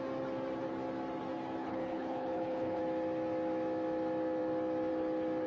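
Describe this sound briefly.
Onboard sound of a NASCAR stock car's V8 engine held at steady full-throttle pitch at racing speed, over a continuous rushing noise.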